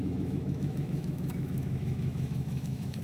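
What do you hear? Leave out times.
Ford 3.5 L V6 engine idling steadily, a continuous low hum heard from inside the car.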